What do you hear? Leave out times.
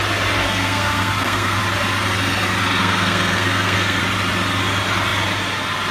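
iRobot Roomba 871 robot vacuum running steadily as it cleans a flat-woven rug, its suction motor and brushes making a constant hum.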